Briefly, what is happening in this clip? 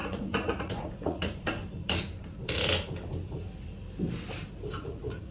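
Parts of a dissolution tester's basket and paddle stand being handled and fitted together: irregular clicks, knocks and rubbing.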